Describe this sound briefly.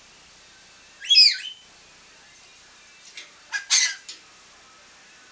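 Rainbow lorikeet calling.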